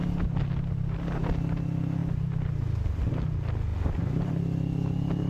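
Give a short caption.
CFMoto 400NK motorcycle's parallel-twin engine running steadily on the road.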